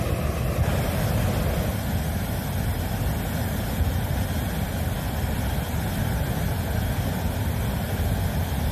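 Hot air balloon inflator fan's engine running steadily.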